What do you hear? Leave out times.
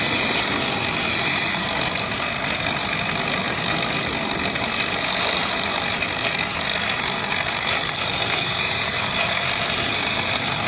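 Lego Technic 4×4 model's electric motor and plastic gear train running steadily, a dense high whirring whine with occasional faint clicks.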